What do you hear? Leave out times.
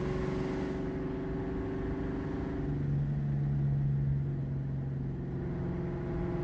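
1998 Mustang GT's 4.6-litre V8 with an aftermarket Comp Cams XE270AH camshaft running without a tune, heard from inside the cabin while driving.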